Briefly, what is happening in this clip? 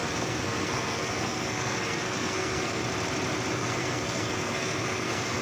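Volvo diesel engine of a 600 kVA generator set running steadily under electrical load, as its load current per phase climbs to around 210 A during a load test.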